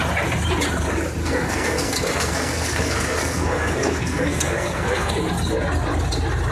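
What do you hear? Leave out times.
Tractor engine running steadily under load while it pulls a working pick-up baler, heard from inside the cab.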